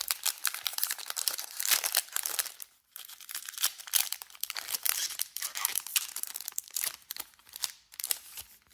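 Foil wrapper of a Topps Chrome trading-card pack crinkling and tearing as it is ripped open by hand. Dense crackling with a short lull about two and a half seconds in, then more crackling that thins out near the end.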